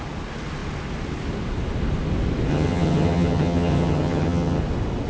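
Surf washing up a sandy beach: a wave rolls in, swelling to its loudest about halfway through, then easing off as it runs up the sand.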